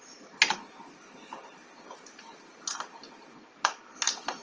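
Computer mouse and keyboard clicking: about half a dozen short, sharp clicks at uneven intervals, some in quick pairs, over a faint steady background hiss.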